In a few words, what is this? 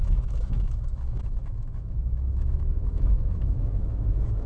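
car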